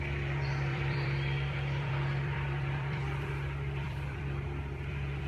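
Steady low hum with an even hiss of room noise.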